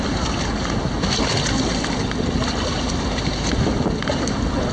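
Steady rush of wind and sea water alongside a small fishing boat, with a few short, sharp sounds clustered about one and a half seconds in as a hooked fish is drawn up against the hull.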